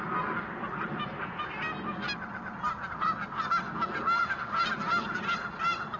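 A flock of geese honking, many short calls overlapping without a break and growing denser about halfway through.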